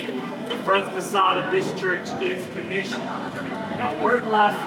munich - city tour, theatiner church